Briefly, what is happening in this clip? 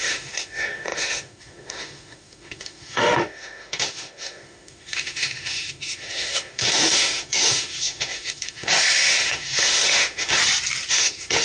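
Hand-handling of joint-rolling gear over a metal tray: a string of small clicks, taps and scratchy rubbing from a joint roller and an herb grinder.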